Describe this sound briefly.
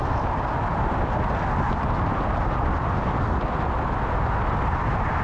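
Steady wind rushing over a GoPro's microphone while cycling, mixed with the noise of road traffic.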